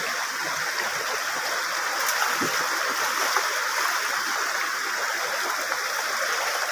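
A swollen, muddy stream rushing steadily after heavy rain, full of turbulent flow around a person wading in it.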